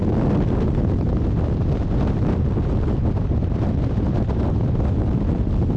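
Loud, steady freefall wind rushing over a helmet-mounted camera's microphone, mostly low in pitch, as a skydiver falls belly-to-earth.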